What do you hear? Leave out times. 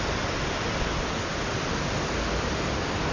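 Buttermilk Falls, a gorge waterfall, pouring steadily: an even, unbroken rush of falling water.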